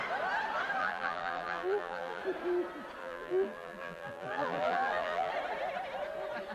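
Theatre audience laughing, many voices at once, easing off in the middle and swelling again about four and a half seconds in.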